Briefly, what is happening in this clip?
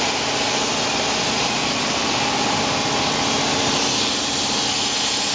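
Glass-bottle beer filling line running: steady machine noise, mostly hiss.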